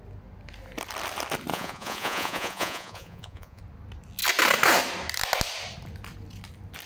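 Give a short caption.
Clear packing tape being pulled and torn and a plastic-wrapped parcel crinkling.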